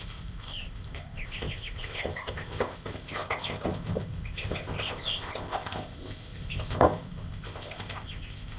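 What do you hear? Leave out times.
Young Australorp and Rhode Island Red chickens in a brooder giving many short, high chirps and clucks over a steady low hum, starting a moment in.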